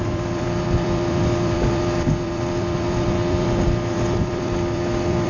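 Mercury 25 hp two-stroke outboard motor running steadily at speed, pushing a jon boat through the water, with an even droning pitch that holds throughout.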